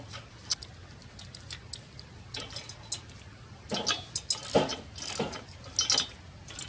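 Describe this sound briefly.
Irregular metallic clicks and clinks from a steel nut, washer and bolt being fitted and turned with an adjustable (crescent) wrench on a steel cart's handle bracket.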